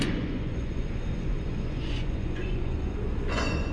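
Steady low rumble of a container crane's machinery running as its boom is lowered, with short metallic clinks: a sharp one at the start, a faint one about two seconds in, and a ringing one near the end.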